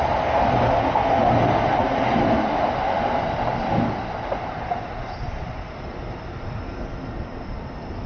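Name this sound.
train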